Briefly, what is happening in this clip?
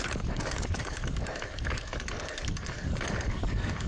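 Mountain bike descending a rocky singletrack: tyres crunching over loose stones and the bike's chain and frame rattling in quick, irregular clatters, over wind noise on the camera microphone.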